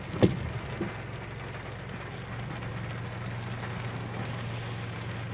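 Rain falling steadily, an even hiss. There is one sharp knock less than half a second in, and a low steady hum from about halfway.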